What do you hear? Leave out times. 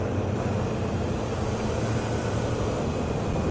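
Motorcycle engines running in a slow pack: the rider's own Honda CBR600F inline-four at low revs, with the other bikes close around it. The engine note stays steady, with small rises and falls in pitch, heard over a constant rush of noise on the helmet-mounted camera.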